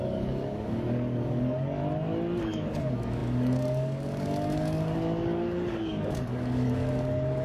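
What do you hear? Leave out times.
Nissan Skyline GT-R R32's twin-turbo straight-six heard from inside the cabin, accelerating hard through the gears.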